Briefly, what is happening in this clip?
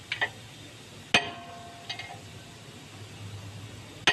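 A hammer striking a steel bar held against a truck's brake drum and wheel hub.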